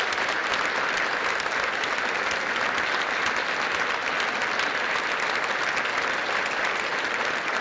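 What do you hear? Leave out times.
Audience applauding, loud and steady throughout.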